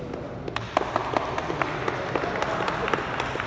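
Audience clapping in a sports hall, building up about half a second in into steady applause of many separate claps.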